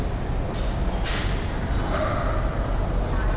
新竹市公有竹蓮零售市場, Hsinchu City - Public retail market
Walking in the traditional market, Public retail market, traffic sound, vendors peddling, Binaural recordings, Sony PCM D100+ Soundman OKM II
21 September, 07:22